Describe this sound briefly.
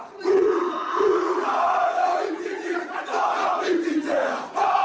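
Group of men performing a Māori haka: loud shouted chant in unison, in short rhythmic phrases, punctuated by sharp slaps on the body and foot stamps.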